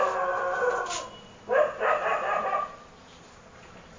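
An animal's drawn-out whining calls, two of them: the first fades over about a second and a half, and the second, shorter one comes about two seconds in.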